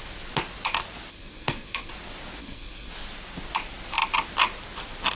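Loudspeaker driver's unglued rubber surround clicking against its frame as a screwdriver tip presses and lifts it: a scatter of faint, sharp clicks at uneven intervals. This is the stray noise the speaker makes because that section of the surround has come loose.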